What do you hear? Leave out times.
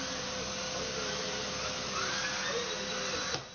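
Canister vacuum cleaner running with a steady motor whine.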